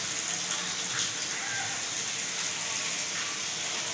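Steady rain falling on a wet brick-paved yard and puddles, with a constant hiss and scattered drop ticks.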